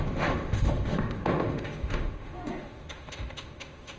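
A horse's hooves knocking on a horse trailer floor as she backs out, a few uneven hoofbeats in the first two seconds.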